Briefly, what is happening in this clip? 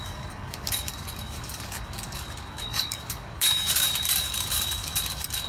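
Pliers twisting a wire tie around a chain link fence's galvanized top rail and post.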